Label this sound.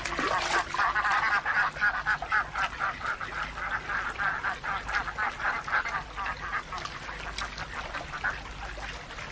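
waterfowl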